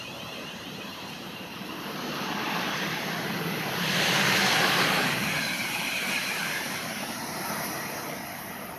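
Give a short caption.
Class 350 Desiro electric multiple unit passing at close range: rapid clicks of its wheels over rail joints.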